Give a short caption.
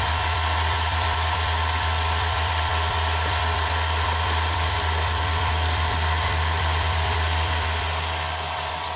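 RC model construction machines running: a steady, engine-like low hum under a constant mechanical whine.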